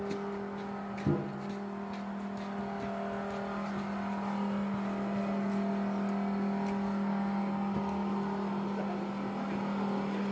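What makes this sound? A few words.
excavator engine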